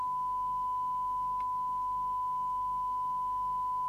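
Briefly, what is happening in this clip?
Steady 1 kHz test tone from the Rotel RVC240 CB receiver's audio output: the signal generator's modulated test signal, set at 100 microvolts, demodulated by the radio during S-meter calibration. One constant pitch.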